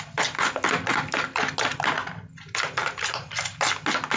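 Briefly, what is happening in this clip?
Metal fork beating raw egg and coconut cream in a plastic bowl.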